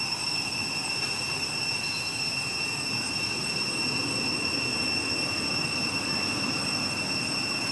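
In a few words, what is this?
insect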